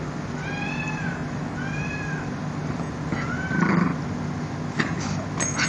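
A small dog whining: three faint, high, arching whines, each rising and falling in pitch, followed by a short noisy snuffle and a few light clicks near the end.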